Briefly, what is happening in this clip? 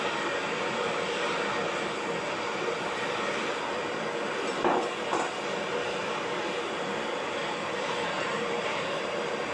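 Handheld gas blowtorch burning steadily while heating a metal strap to bend it.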